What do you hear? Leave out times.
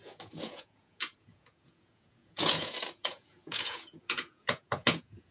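Plastic Lego bricks clicking as they are handled and pressed together, a scatter of small sharp clicks.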